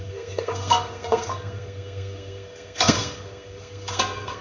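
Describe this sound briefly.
Metal lid and steel cooking vessels being handled on a stovetop: a series of sharp clanks and clinks, about five in all, over a steady low hum.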